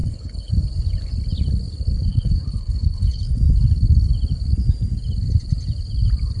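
Insects calling: a steady high-pitched buzz with a short trilled chirp repeating about three times every two seconds, over a constant irregular low rumble.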